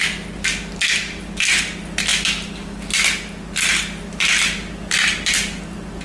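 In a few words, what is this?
pepper mill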